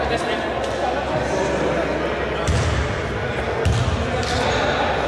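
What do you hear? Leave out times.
A basketball bouncing on the indoor court floor.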